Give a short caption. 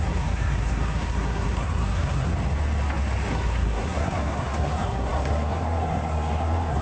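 Saen Saep canal express boat's engine running loudly and steadily, a deep rumble heard from on board with the rush of the ride under it.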